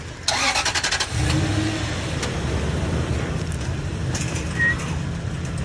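Car engine starting about half a second in, then idling steadily.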